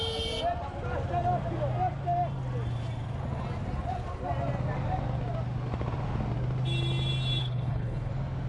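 Motorcycle engine running at low speed in slow street traffic, a steady low hum. A vehicle horn honks briefly right at the start and again about six and a half seconds in.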